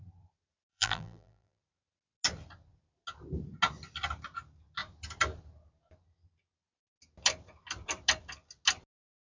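Steel combination wrenches clicking and clinking against a bolt and nut on a truck's alternator bracket as they are loosened to slacken the fan belt. Separate sharp metal taps, bunched in the middle and near the end, with short pauses between.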